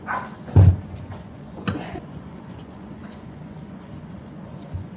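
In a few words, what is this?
hand tools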